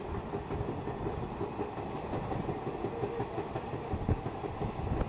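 DEMU passenger train running along the line: a steady rumble with the wheels clattering over the track, one heavier knock a little past four seconds in.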